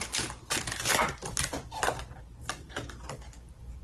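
Tarot cards being handled on a table: a quick run of clicks and rustles as the deck is shuffled and cards are drawn for about two seconds, then a few scattered taps.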